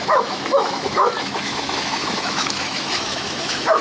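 A dog barking: three quick barks about a second in and one more near the end, over the steady wash of water at the shoreline.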